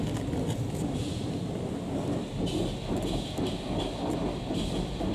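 Aquatus Prime combination car wash running its touchless programme, heard from inside the car's cabin: a steady low rumble of water jets and machinery, with scattered ticks and hiss of spray hitting the glass, more of them in the second half.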